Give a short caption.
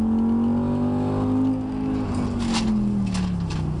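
Audi S6's 5.2-litre naturally aspirated V10 heard from inside the cabin while driving up a mountain road, its note rising under acceleration several times, falling sharply at times and easing off between bends.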